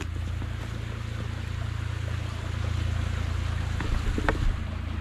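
Steady low rumble of wind on the camera microphone, louder near the end, with a few light knocks from footsteps on a log footbridge.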